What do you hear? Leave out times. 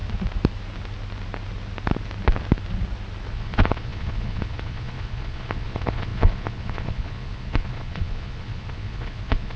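Unscored stretch of an old newsreel film soundtrack.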